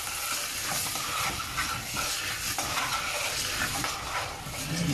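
Chopped onions frying in oil in a saucepan, sizzling steadily as a spoon stirs them against the pan. The onions are in the softening stage on low heat.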